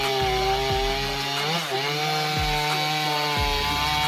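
Vintage Jonsered 535 two-stroke chainsaw running at full throttle while cutting into a log. Its steady note dips briefly under load about two seconds in, then recovers.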